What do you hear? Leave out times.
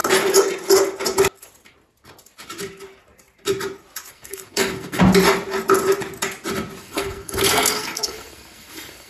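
An aluminium drink can's ring-pull cracked open with a brief hiss.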